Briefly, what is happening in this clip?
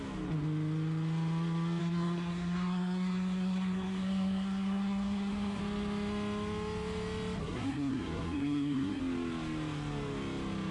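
Chevrolet Opala race car's engine running hard. Its pitch climbs and drops back sharply at each gear change, several times over.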